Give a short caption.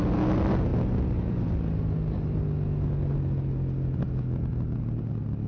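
KTM 890 Duke R's parallel-twin engine under riding load.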